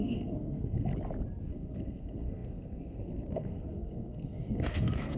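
Wind buffeting the camera microphone over water lapping against a kayak hull, a steady low rumble, with a brief louder noise about four and a half seconds in.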